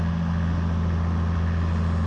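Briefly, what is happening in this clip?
Diesel engine of a front-end loader running hard under load as it pushes a steam locomotive, a steady loud drone.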